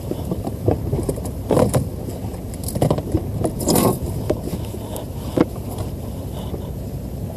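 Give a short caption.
A steady low rumble.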